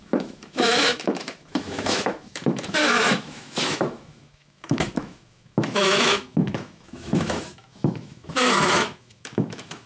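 A run of irregular knocks and thuds, with several longer scraping or rustling noises of about half a second each in between, in a small room.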